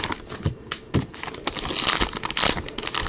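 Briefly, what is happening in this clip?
Trading-card pack wrappers being crinkled and torn open, in irregular bursts of crackling.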